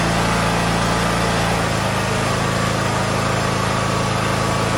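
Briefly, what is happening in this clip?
Replacement Kohler engine on a Toro TimeCutter zero-turn mower starting up and running.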